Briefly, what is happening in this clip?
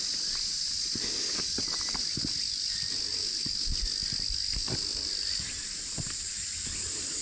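Steady high-pitched insect chorus in summer vegetation, with a hiker's regular footsteps on the road underneath.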